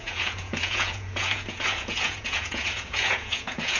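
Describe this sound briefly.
Metal spoon stirring thick cake batter in a plastic bowl.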